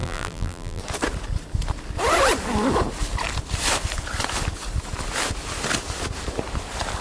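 A zipper is pulled once, about one and a half seconds in, among scattered short clicks and handling sounds.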